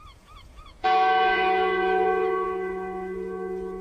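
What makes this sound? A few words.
bell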